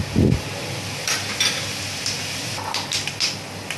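Cumin seeds crackling in hot oil in a kadhai just after being tipped in from a spoon: scattered sharp pops, more of them in the second half, after a soft low thump at the start.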